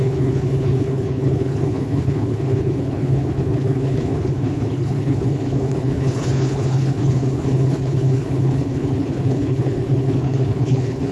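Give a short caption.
Steady machinery hum and rumble: a constant low drone with a steady higher tone above it, not changing in pitch or level, with a few faint clicks.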